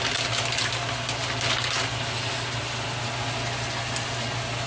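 A steady low mechanical hum, with a faint even hiss of food cooking on the stove and a few light clicks.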